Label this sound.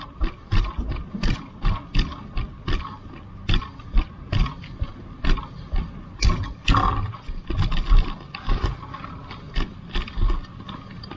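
footsteps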